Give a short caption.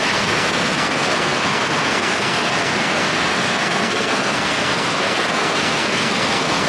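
Heavy ocean surf breaking on rocks and shore: a loud, steady rush of wave noise.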